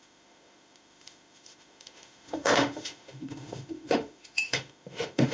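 Metal parts of a rusty hand breast drill clinking and knocking against a wooden workbench as they are handled and set down: one loud knock about halfway through, then several lighter clinks.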